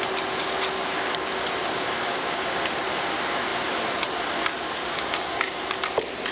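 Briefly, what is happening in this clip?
Marine drill team's rifle drill.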